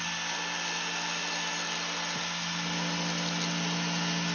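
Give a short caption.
Bosch Colt trim router running steadily as its 1/32-inch single-flute bit cuts foam board on an OX CNC, with the machine's stepper motors whirring in pitch sweeps that rise and fall as the gantry speeds up and slows down.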